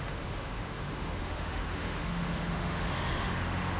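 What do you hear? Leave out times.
Steady outdoor rumble of passing road traffic mixed with wind on the microphone.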